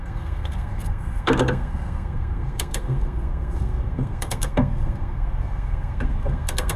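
Torque wrench ratcheting a suspension nut tight in short runs of sharp clicks, four bursts in all, over a low steady hum.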